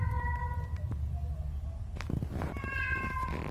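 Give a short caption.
Newborn kittens mewing.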